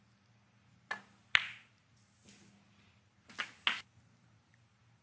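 Snooker balls clicking: a light click of the cue tip on the cue ball, then a louder, sharper click as the cue ball strikes an object ball less than half a second later. Two more short ball clicks follow about three and a half seconds in.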